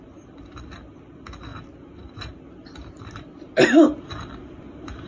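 A person coughs once, a short two-part cough about three and a half seconds in. Around it are faint scattered scrapes and ticks of a butter knife spreading butter on toaster waffles on a plate.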